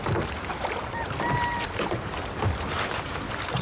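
Water lapping and sloshing against a wooden dock with outdoor wind, broken by several soft knocks, the strongest about a third of a second in. A brief faint high two-note tone sounds a little over a second in.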